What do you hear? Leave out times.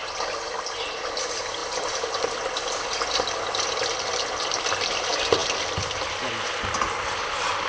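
Chicken pieces deep-frying in hot oil in a stainless pot. The sizzling and crackling starts abruptly as the chicken goes into the oil and keeps up steadily.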